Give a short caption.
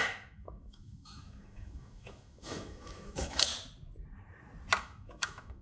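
Momentary toggle switches being pushed by hand into an acrylic front panel and circuit board: scattered plastic clicks and short scraping rubs, with a few louder click-and-scrape moments.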